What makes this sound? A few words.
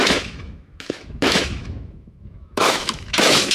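gunshot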